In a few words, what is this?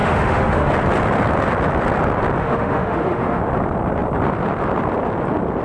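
wind noise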